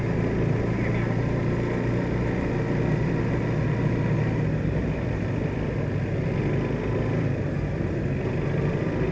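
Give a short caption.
Quad bike engine running steadily as the bike rides along.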